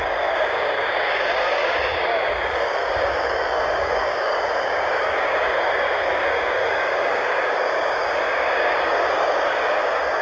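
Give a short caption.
Yaesu FT-470 handheld radio's speaker playing the AO-91 FM satellite downlink.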